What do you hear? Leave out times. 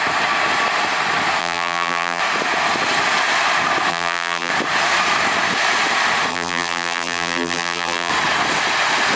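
Liugong B160C crawler bulldozer's diesel engine running steadily under load as its blade pushes soil.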